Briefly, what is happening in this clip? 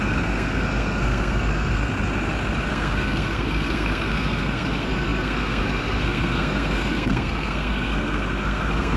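Ford F-450 Super Duty work truck's engine idling steadily.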